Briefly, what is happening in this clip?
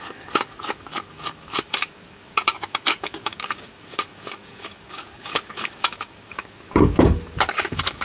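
Small screwdriver backing screws out of a plastic solar-lantern housing: a run of light clicks and scrapes.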